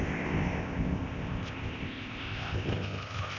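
Steady road traffic noise, a low rumble of car engines running nearby.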